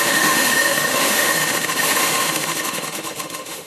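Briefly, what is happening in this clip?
Electric sewing machine running steadily as it stitches a seam joining two fabric panels.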